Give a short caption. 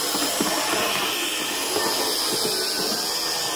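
Z-gauge model locomotive running on its track.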